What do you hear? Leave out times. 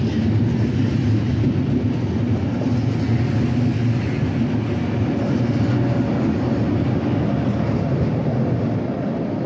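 Intercity passenger coaches rolling past as the train departs, a steady loud rumble with a low hum and scattered clicks of wheels over rail joints.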